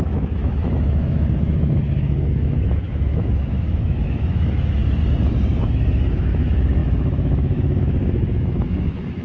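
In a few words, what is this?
motorcycles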